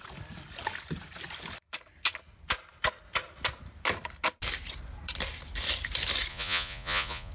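About ten sharp knocks of a stone striking spiny sea urchins in an aluminium pot, from about one and a half seconds in. After that comes a steady crackling hiss of sea urchins cooking in a steaming pan.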